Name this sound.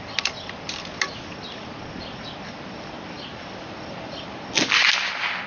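air rifle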